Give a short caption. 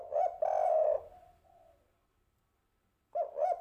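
Spotted dove cooing.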